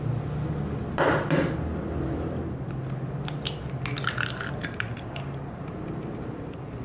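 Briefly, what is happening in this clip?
An egg being cracked.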